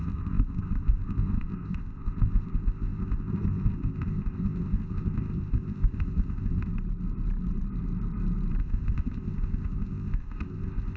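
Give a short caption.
Steady wind rush buffeting the microphone of a camera on a moving bicycle as it rides along a road, loud and unchanging throughout.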